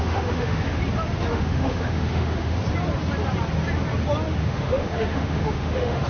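A tour boat's motor running with a steady low hum under the rush of the Rhine Falls' whitewater, with passengers' voices chattering.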